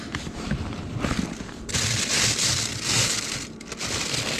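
Rustling and crinkling handling noise that comes in two long stretches, the first starting about two seconds in, with scattered quieter rustles before it.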